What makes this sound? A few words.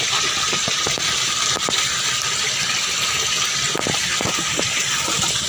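water splashing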